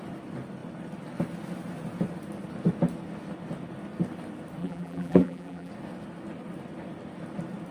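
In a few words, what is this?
spatula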